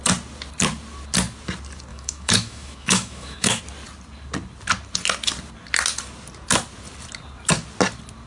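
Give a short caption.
Clear slime being pressed and folded by hand.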